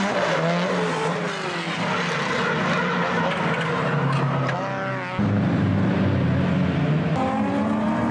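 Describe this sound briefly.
Drift car engines revving hard, their pitch climbing and falling as the throttle is worked, mixed with tyre squeal.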